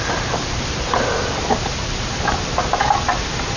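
Diced raw potatoes poured and shaken from a plastic container into a slow cooker crock: a faint, sparse scatter of light taps and clicks, more of them about two and a half seconds in.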